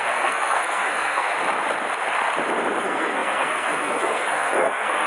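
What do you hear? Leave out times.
Sea surf washing and breaking against shore rocks, a steady rushing noise, with wind buffeting the microphone.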